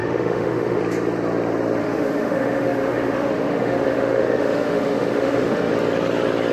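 A ferryboat's engines running steadily underway: a constant low hum of several steady tones, with an even hiss over it.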